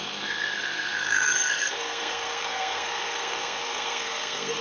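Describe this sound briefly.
Corded jigsaw cutting a curve through a wooden board, its motor running steadily as the blade saws through the wood.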